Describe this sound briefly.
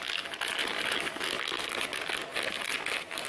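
A clear plastic bag crinkles and tears as a replacement air-nailer piston is unwrapped by hand.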